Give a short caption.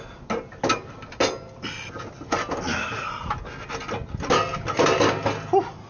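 Metal clunks, knocks and scrapes as a 10 hp Tecumseh HM100 big-block engine is handled and set down into a steel mini bike frame.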